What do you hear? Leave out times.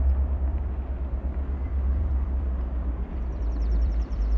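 Diesel locomotives of an approaching Canadian National freight train, heard before the train comes into view.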